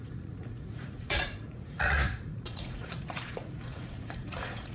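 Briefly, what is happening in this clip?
Thick blended marinade pouring and dripping from a blender jar onto raw pork chunks in a stainless steel bowl.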